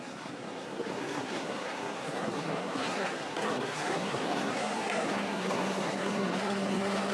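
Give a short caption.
Several outboard-powered center-console boats passing one after another at speed: engine drone mixed with the rush of hull spray and wake, with wind buffeting the microphone.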